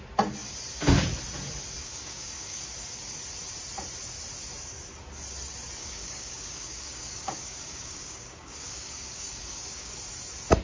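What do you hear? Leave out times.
Compressed air hissing steadily through a clip-on air chuck into a freshly mounted tire on a beadlock wheel, the flow dipping briefly now and then.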